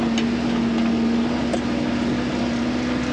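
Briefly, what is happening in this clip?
GAZ-66 truck's V8 petrol engine running under way, heard inside the cab where the engine sits under a cover between the seats.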